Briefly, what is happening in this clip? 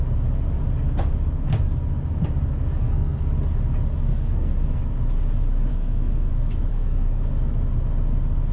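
Inside a moving city bus: a steady low rumble of engine and road noise with scattered small rattles.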